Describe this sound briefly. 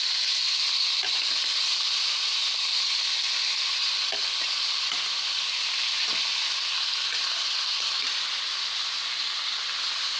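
Chunks of mutton liver sizzling steadily in hot oil in a frying pan, with a few light knocks scattered through.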